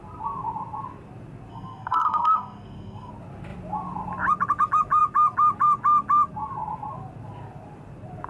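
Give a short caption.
Zebra doves (perkutut) cooing.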